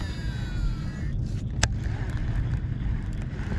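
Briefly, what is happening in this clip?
Baitcasting reel spool whirring out during a cast, its pitch falling as the spool slows.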